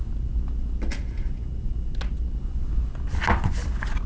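Light clicks and taps of tangram pieces being handled against a whiteboard, over a faint low hum, with one sharp, louder click about three and a half seconds in.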